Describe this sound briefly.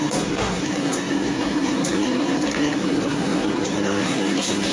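A steady low electrical hum runs throughout. Over it come scattered light clicks and taps, the claws of a Lhasa Apso and its puppies on a tiled floor as they play.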